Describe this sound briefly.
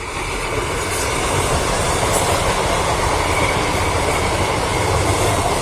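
An old electric multiple unit (EMU) local train passing on electrified track.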